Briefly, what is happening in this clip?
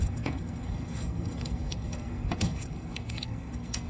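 Scattered sharp metallic clinks and clicks of a hand wrench working an air-conditioning line fitting nut loose, over a low steady hum.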